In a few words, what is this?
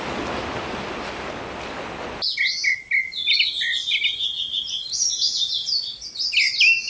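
stream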